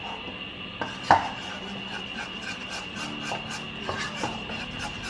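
Spoon stirring and scraping a thick glaze of powdered mix and water around a mixing bowl in quick repeated strokes, about three a second, with a sharper knock against the bowl about a second in.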